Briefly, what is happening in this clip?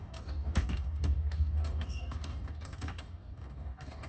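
Scattered clicks and knocks of something being handled, with faint short bird chirps recurring and a low rumble underneath.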